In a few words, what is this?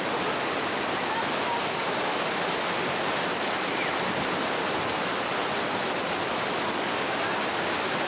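river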